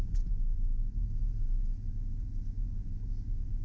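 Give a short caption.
Inside the cab of a 2003 GMC Sierra 2500HD with its 6.0-litre V8, driving: a steady low engine and road rumble.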